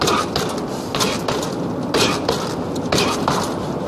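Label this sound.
punching bag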